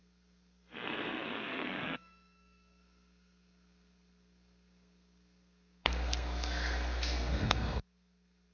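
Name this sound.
radio static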